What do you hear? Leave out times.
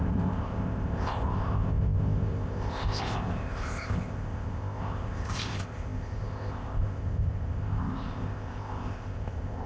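Car driving on city streets: a steady low engine and road rumble.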